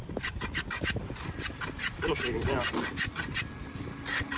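Hand filister (rabbet) plane shaving a pine strip glued into a wooden window sash in a run of short, quick scraping strokes, with a brief pause about two seconds in. It is being pushed against the grain, which tears the surface and leaves chatter marks.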